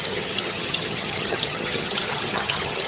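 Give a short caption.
Water from a small lawn sprinkler spraying onto wet asphalt: a steady hiss of falling water with many small ticks of drops landing.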